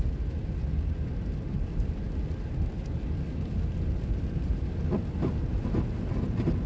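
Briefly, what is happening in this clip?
Car driving on a rain-wet road, heard from inside the cabin: a steady low rumble of tyres and engine, with occasional light clicks.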